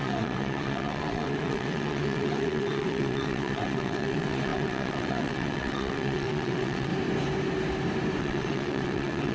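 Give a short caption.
An R188 subway train on the 7 line, heard from inside the car, running steadily through the tunnel: a constant rumble of wheels on rail with a steady humming tone over it.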